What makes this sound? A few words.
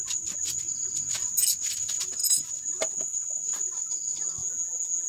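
hand tools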